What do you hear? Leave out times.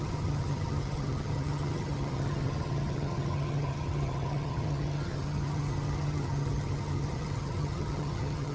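Single-engine light aircraft's piston engine and propeller in flight, a steady low drone heard from inside the cockpit.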